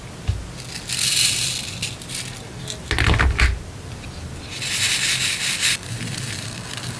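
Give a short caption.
Small plastic clicks and taps of diamond painting: a drill pen pressing resin drills onto the sticky canvas and the snap of a plastic storage-box lid.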